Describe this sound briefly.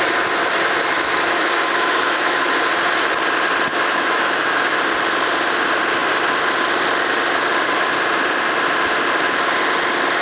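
Monarch Model K metal lathe running steadily while its tool takes a roughing cut along a spinning metal shaft, turning about 100 thou off the diameter. The sound holds a steady low hum and a higher steady tone throughout.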